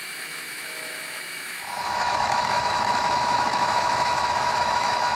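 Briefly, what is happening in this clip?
Milling machine spindle turning a drill bit, cross-drilling through the pulley hub and shaft for a pin.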